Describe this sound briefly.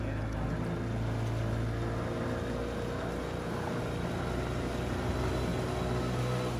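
A fishing boat's engine running steadily, a loud, even low drone with no change in speed.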